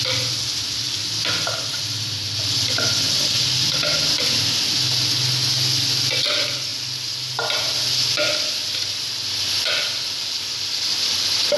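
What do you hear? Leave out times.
Raw chicken mince frying in oil in an aluminium karahi, sizzling steadily, while a metal spoon stirs and scrapes it with irregular sharp clacks against the pan.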